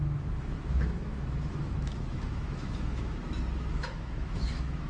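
Steady low rumbling background noise with a few faint clicks about one, two and four seconds in.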